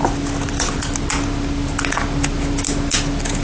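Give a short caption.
Scattered light clicks and paper rustles as a paper receipt strip is wound by hand onto the small plastic receipt roller of a toy cash register.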